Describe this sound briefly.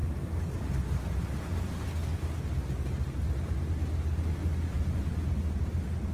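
Four Mercury FourStroke outboards running in gear at low speed, a steady low drone under churning prop wash, with wind buffeting the microphone.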